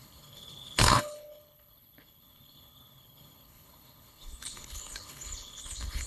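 A single sharp shot from a PCP air rifle about half a second in, over a steady high trill of insects. Near the end there is a run of quick high chirps and low rumbling handling noise.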